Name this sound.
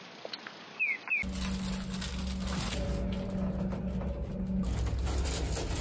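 lift hum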